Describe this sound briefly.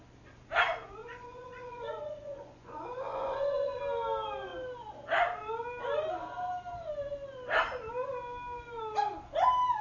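Siberian huskies howling and yipping, a string of calls that each start sharply and slide down in pitch.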